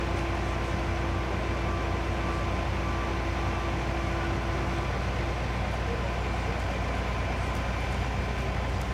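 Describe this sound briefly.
Steady city street ambience with a low hum of vehicle engines running.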